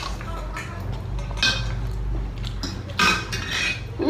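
Metal spoons scraping and clinking against stainless steel bowls while eating, with a few sharp clinks, the clearest about one and a half seconds in and again about three seconds in.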